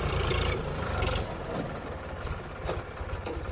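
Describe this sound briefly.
Diesel tractor engine running hard.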